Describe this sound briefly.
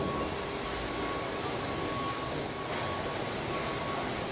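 Steady noise of car-body-shop machinery on a production line, with a constant hum and a higher tone that pulses on and off through most of it, and a few faint knocks.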